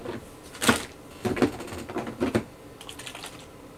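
Small hard objects being rummaged through: a few separate sharp knocks and clicks about a second in, again at about one and a half and two and a half seconds, then a faint quick run of ticks near the end.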